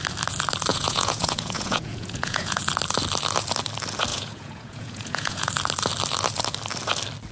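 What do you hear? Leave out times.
Repeated crunching.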